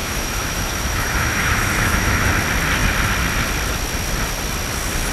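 Wind buffeting the microphone, a low steady rumble, with a faint hiss that swells and fades through the middle.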